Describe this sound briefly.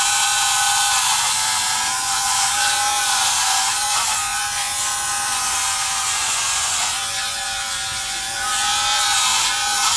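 Braun XT5 electric trimmer buzzing steadily as it is run over the scalp, cutting short hair, its pitch wavering slightly as it moves.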